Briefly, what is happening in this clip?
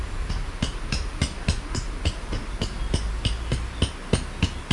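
Tent pegs being driven into the ground with the back of a Fiskars X7 hatchet used as a hammer.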